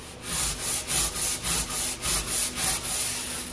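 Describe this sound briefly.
Stiff-bristled brush scrubbing adhesive remover into a textured non-skid boat deck to loosen spray-adhesive residue.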